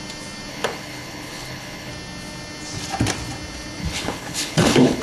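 A cat rummaging inside an open refrigerator, knocking against shelves and food packaging: a single click about half a second in, then a run of knocks and rustles in the second half, loudest about four and a half seconds in.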